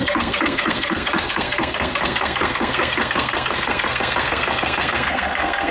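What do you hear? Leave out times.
Lister ST2 two-cylinder air-cooled diesel cranked on its electric starter and starting up after long storage.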